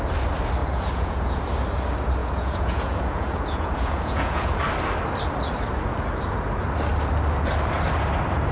Contención Island Day 3 inner southeast - Walking to the sounds of Contención Island Day 3 Thursday January 7th
The Drive Moor Crescent Moorfield
Stand in the doorway of a shed
A flock of goldfinches flies
into the top of a roadside tree
then drift drop down onto one of the plots